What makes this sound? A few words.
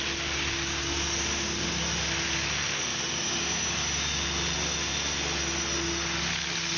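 RC helicopter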